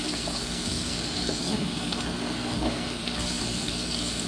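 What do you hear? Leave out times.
Kitchen tap running steadily into the sink, with a few light knocks.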